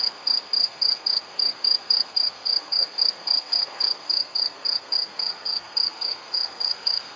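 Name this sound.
cricket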